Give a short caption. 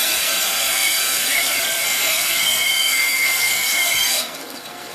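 Benchtop band saw running with a steady whine, its blade cutting through a thick beech block in three louder spells with short pauses between.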